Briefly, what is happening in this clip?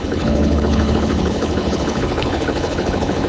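Brother 661 electric sewing machine running, its needle stitching through several layers of denim.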